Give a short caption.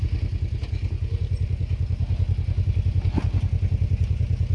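Jeep Wrangler engine running steadily at low speed as it crawls down a rock ledge.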